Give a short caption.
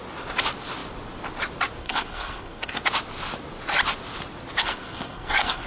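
Knife blade cutting into a horse's hoof fungus (Fomes fomentarius), separating the trama layer for amadou: irregular short, crisp strokes, some in quick runs and some single.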